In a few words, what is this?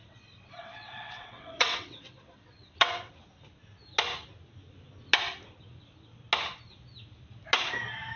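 tool strike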